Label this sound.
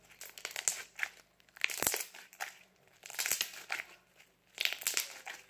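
slime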